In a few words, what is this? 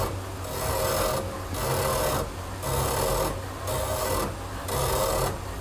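rod wrapper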